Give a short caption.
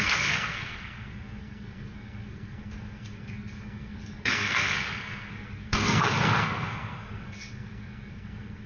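.22 rimfire shots from a BSA Martini target rifle.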